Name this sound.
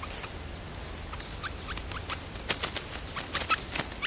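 bird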